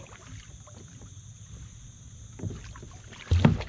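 Kayak paddle strokes dipping and splashing in a river, with soft knocks of the paddle shaft. Near the end comes a loud clunk against the kayak's hull as the paddle is set down.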